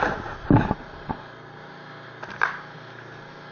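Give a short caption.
Handling noise.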